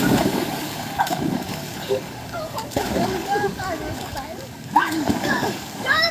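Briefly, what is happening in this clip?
Several children jumping into a swimming pool together.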